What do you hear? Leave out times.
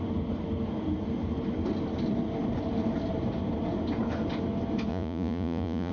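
Running noise of a DB class E10 electric locomotive under way, heard from the cab: a steady drone with a constant hum. Scattered clicks and clunks come from the wheels running over rail joints and points.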